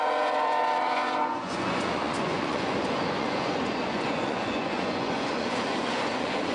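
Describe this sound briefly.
Freight locomotive horn sounding a series of blasts for a grade crossing.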